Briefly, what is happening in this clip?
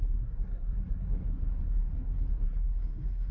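Car driving along a road, heard from the vehicle: a steady low rumble of engine and tyres, with a couple of brief knocks.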